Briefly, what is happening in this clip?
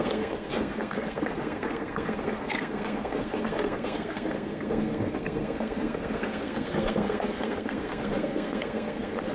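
Mountain bike rolling over a rough trail.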